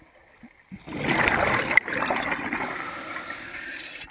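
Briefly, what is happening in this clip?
A scuba diver breathing through a regulator underwater.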